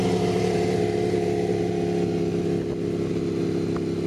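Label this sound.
motorcycle exhaust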